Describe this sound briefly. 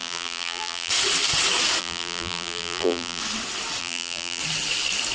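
Hot mustard oil sizzling in a black wok.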